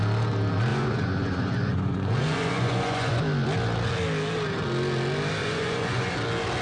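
Mega truck engine revving hard under throttle while driving through mud, its pitch rising and falling several times as the throttle opens and eases.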